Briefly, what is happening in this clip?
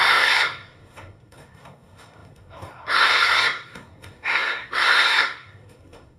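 Amazon parrot screaming for ice cream.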